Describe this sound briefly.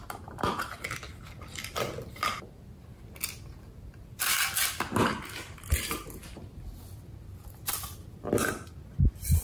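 Plastic toy containers being handled and opened: scattered clicks, taps and short rustles as sequins and glitter are shaken out of them onto slime.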